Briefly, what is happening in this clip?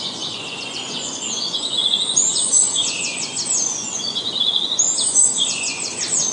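A chorus of small songbirds singing together, many overlapping chirps, trills and quick whistled phrases with no pause.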